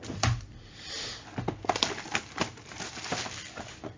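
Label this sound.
card pack wrapper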